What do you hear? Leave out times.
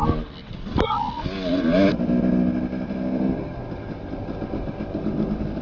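Dirt bike engine running on a rough trail.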